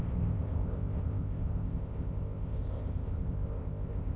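Tugboat diesel engine running hard with a steady deep drone, mixed with the rush of water in the wake.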